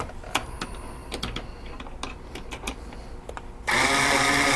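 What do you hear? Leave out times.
Small clicks of handling on a Hornady case trimmer.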